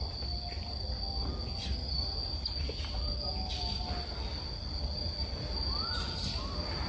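Crickets trilling steadily at a high pitch, with a few faint short calls about five and a half seconds in and a small click about two and a half seconds in.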